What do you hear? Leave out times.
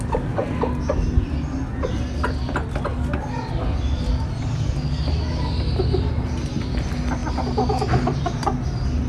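Domestic chickens clucking.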